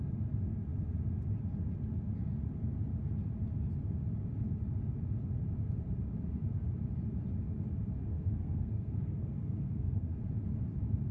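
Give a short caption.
Steady jet airliner cabin noise: a low rumble of the engines and airflow with faint steady whining tones above it.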